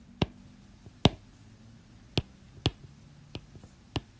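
Pen tip tapping and clicking against paper during handwriting: about six sharp, irregular clicks with a few fainter ones between, over a faint low hum.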